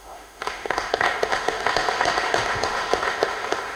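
Light applause from a few people clapping: distinct hand claps start about half a second in and carry on steadily, thinning out near the end.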